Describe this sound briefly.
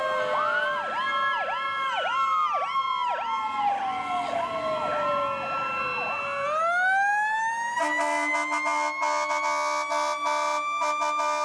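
Fire truck sirens and air horn: the siren alternates between a fast yelp and slow rising and falling wails.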